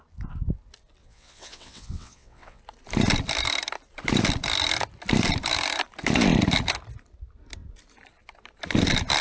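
Chainsaw revving in short bursts, the pitch falling off after each one, starting about two and a half seconds in; it drops away for a second or so and picks up again near the end.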